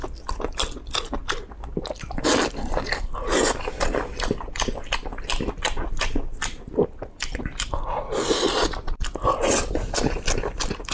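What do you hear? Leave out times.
Close-miked chewing of braised beef: a man biting and chewing meat with wet, crunchy mouth sounds in irregular bursts.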